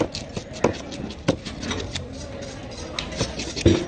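Heavy knife chopping through tuna onto a wooden cutting board: several sharp knocks at irregular intervals, the loudest near the end, over background voices.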